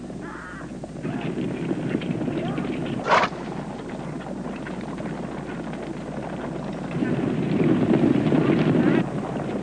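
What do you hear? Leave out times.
Hoofbeats of a band of galloping horses on rocky, dusty ground, loud in two stretches.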